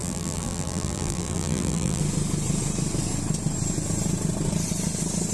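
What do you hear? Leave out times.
CC201 diesel-electric locomotive working hard under load as it pulls its train up the grade past the listener.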